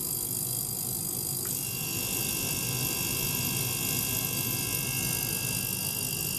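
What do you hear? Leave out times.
Ultrasonic cleaner running with water in its tank: a steady high-pitched whine and hiss over a low hum.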